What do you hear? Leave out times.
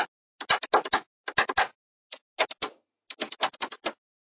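Small magnetic balls clicking as they snap together while strips of them are pressed onto a wall of magnet balls: quick clusters of sharp clicks with short gaps between them.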